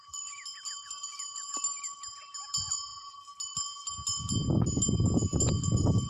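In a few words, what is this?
wind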